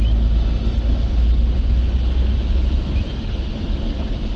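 Steady, loud low rumble of wind buffeting the microphone, mixed with road and motor noise from the moving vehicle it rides on.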